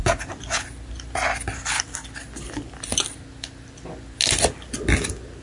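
Trading cards being shuffled by hand through a stack: faint, scattered rustles and flicks of card stock sliding over card, with a louder pair of snaps about four seconds in.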